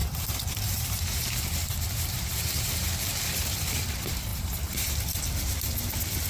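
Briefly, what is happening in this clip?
Rustling of leafy plants and loose soil as pulled arugula is shaken free of dirt, over a steady low rumble.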